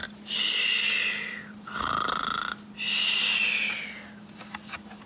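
A person imitating a bear's snoring: two rounds of a rasping snore on the in-breath, each followed by a long hissing out-breath. A few faint clicks come near the end as a board-book page is turned.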